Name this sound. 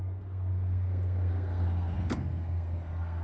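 engine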